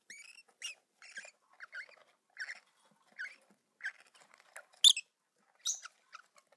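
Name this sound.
lovebird chick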